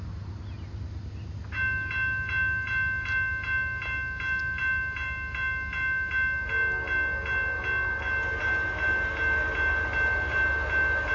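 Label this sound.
crossing bell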